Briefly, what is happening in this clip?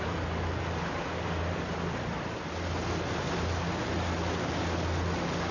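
Tour boat's motor running steadily with a low hum, under a constant rush of water and wind noise as the boat moves along the river.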